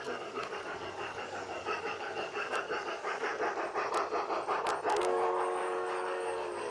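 Large-scale garden-railway model steam locomotive running past with a quick rhythmic chuff that grows louder as it nears, with a few sharp clicks. About five seconds in its whistle blows, several notes at once, held steady and dipping slightly in pitch near the end.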